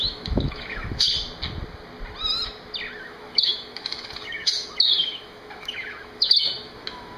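A yellow budgerigar singing: a string of short chirps and warbled whistles, about one a second, over the steady hiss of a room fan blowing on the microphone.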